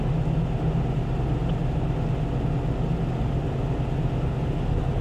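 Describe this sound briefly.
Steady low hum with faint hiss and no voices on a phone-call line while the connection has cut out.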